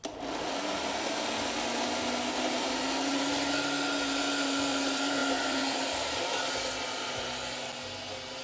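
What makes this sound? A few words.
blender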